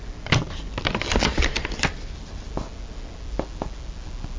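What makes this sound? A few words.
paper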